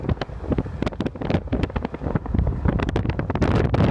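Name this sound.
wind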